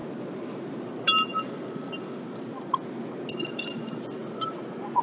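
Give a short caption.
Light metal clinks and short ringing pings as lug nuts and hand tools are handled at a steel truck wheel, over a steady background noise.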